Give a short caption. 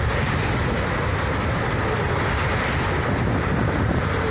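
Renfe AVE Talgo 350 high-speed train passing close by at speed.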